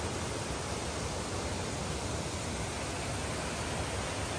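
Waterfall cascading over rock ledges into a rocky stream: a steady rush of falling water, unbroken throughout.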